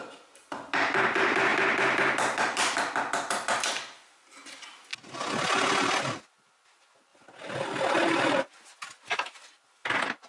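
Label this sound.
chisel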